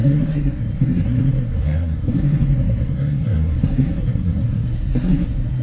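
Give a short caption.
Dump truck's diesel engine and exhaust heard from inside the cab while driving. The engine note rises and drops in steps several times as the driver works through the gears.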